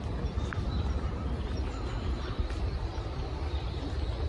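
Outdoor park ambience: a steady low rumble under a soft even hiss, with a single short, high bird chirp about three-quarters of a second in.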